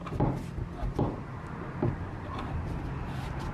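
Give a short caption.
Screwdriver turning a screw in the recessed screw hole of a turntable's plastic base panel, taking the back off: scattered clicks and knocks.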